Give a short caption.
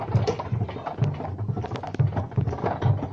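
Homemade pedal-and-crank washing machine running: a bicycle chain over a sprocket turns the inner plastic drum inside the fixed outer drum.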